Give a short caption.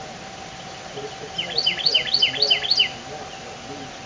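A small songbird singing two quick phrases, each a run of about five or six repeated high, down-slurred notes.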